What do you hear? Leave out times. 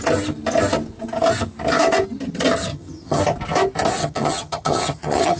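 DeWalt cordless drill-driver driving screws one after another through a fibreboard sheet into a wooden frame, its motor running in many short bursts.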